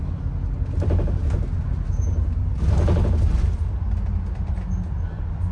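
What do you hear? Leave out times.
Bus under way: a steady low engine and road rumble, with two brief creaks.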